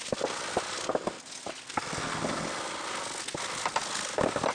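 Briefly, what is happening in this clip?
Hand sanding a damascus steel knife blade with sandpaper: irregular scratchy strokes with scattered light clicks and taps.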